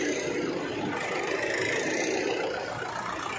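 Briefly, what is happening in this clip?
A convoy of Trakstar tractors driving past one after another.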